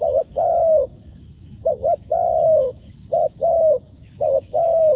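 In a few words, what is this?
dove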